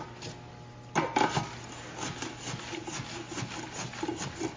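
Steel forking tool plunged again and again into dry granular refractory mix packed around a furnace crucible. Starting about a second in, it makes a rapid series of gritty scraping and rasping strokes, several a second. This is the de-airing step that settles the layer before ramming.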